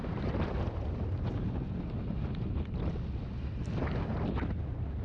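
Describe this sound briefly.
Steady wind rush buffeting the microphone of a moving scooter's camera, with the scooter's engine running underneath.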